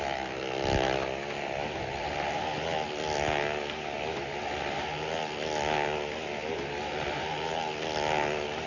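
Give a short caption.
Motorcycles running hard as they circle the wooden wall of a well-of-death drum.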